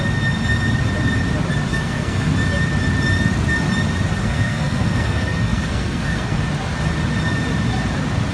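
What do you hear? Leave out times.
Steady low rumble of city street traffic, with a thin, steady high-pitched whine over it.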